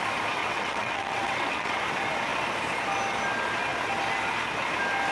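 Ice cream truck's engine running steadily at idle, a loud even noise, with faint short tones here and there over it.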